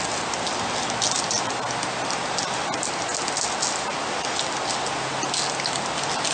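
Cinnamon sugar shaken from a shaker bottle, the granules pattering in soft, irregular bursts onto dough twists and parchment paper, over a faint steady low hum.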